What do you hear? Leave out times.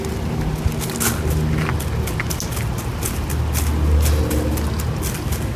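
A dog's front paws stomping and scuffing in a shrub and gravel: scattered rustles and crunches.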